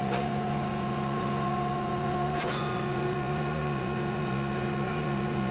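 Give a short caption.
Steady hum of a railcar mover's hydraulic power unit running, with a few sharp clicks.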